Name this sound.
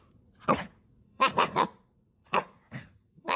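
dog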